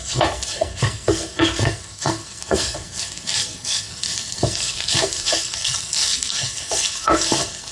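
Wooden spatula stirring and scraping chopped banana flower and coconut around a non-stick frying pan, with irregular knocks against the pan and one sharper knock near the end. A light sizzle of the mixture frying open on full flame, being dried out, grows in the second half.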